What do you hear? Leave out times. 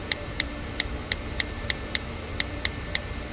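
Keypresses on an HTC phone's keyboard while a text message is typed.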